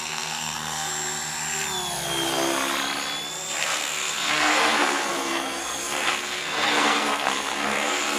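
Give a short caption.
Model helicopter in flight: the motor and rotor run with a steady high whine.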